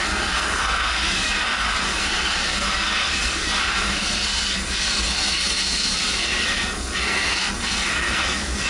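Gravity-feed airbrush spraying pearlized paint: a steady hiss of air and paint that swells and eases several times as the trigger is worked.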